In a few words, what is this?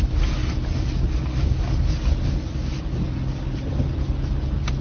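car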